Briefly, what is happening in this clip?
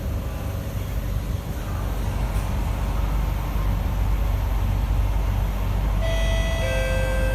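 Inside an SMRT C151A train carriage.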